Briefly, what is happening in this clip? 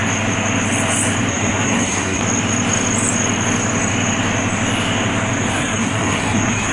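Steady low background hum with a continuous high-pitched whine over it.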